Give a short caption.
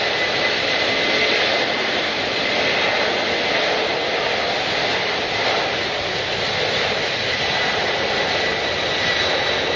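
Jet airliner engines running at high power.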